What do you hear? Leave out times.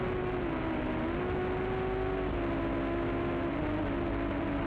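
Racing quadcopter's brushless motors and propellers buzzing.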